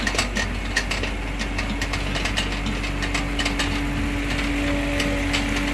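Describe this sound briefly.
IHI IS-30GX mini excavator's diesel engine running steadily while the machine digs, heard from the operator's seat. A hum from the machine shifts in pitch and comes and goes as the controls are worked.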